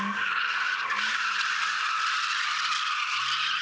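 A BMW E30's tyres squealing in one long, steady screech as the car slides sideways in a drift. The engine runs underneath, its pitch wavering up and down.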